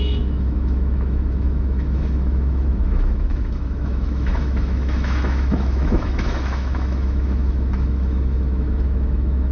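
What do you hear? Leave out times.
Hitachi excavator's diesel engine working under load, heard from inside the cab, as the machine pushes a large tree over.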